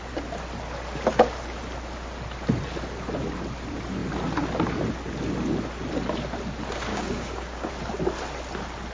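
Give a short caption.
Canoe paddles dipping and splashing as tandem canoes are paddled through a shallow riffle, over the steady wash of moving water.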